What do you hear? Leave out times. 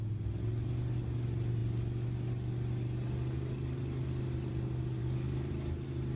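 Gator-Tail mud motor running with the boat under way.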